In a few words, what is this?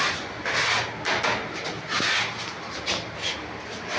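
trowel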